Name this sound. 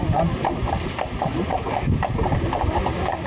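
footsteps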